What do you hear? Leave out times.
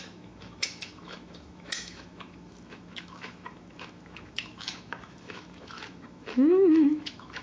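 Close-up eating and mouth sounds: many small wet clicks and crunches of chewing vegan sushi bake.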